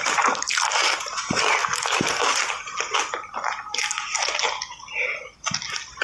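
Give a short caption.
Refrozen block ice coated in matcha powder being bitten and crunched between the teeth, close to the microphone.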